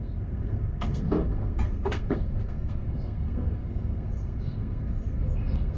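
A handful of light clicks and knocks, clustered in the first half, as a pen is set into the phone-holder slot of an AULA F3010 membrane keyboard, over a steady low hum.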